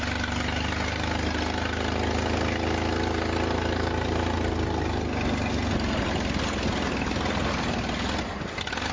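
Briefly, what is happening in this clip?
Engine of a vehicle running steadily while driving slowly along a dirt track.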